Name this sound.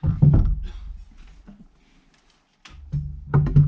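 drill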